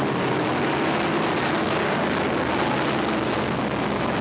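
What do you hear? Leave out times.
Several dirt-track stock car engines running hard around the oval: a continuous drone, with engine notes rising and falling as the cars pass.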